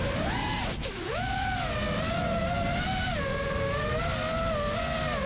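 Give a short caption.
Electric motors and propellers of a small RC aircraft whining, several close tones rising and falling together with the throttle.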